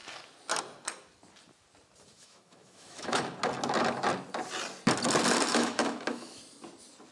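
Quick-release pins on a polyester rear hatch clicking as they are pulled back, then the light polyester hatch being lifted off the car body, rattling and scraping, with a sharp knock about four and a half seconds in.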